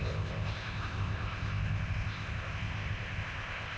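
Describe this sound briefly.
Airliner jet engines running loud and steady: a deep rumble under a rushing noise with a faint whine.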